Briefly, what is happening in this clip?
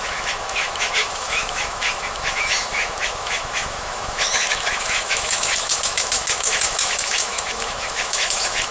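Ducks quacking softly and dabbling in shallow water.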